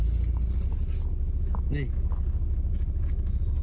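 Steady low rumble of a parked car's engine running, heard inside the cabin.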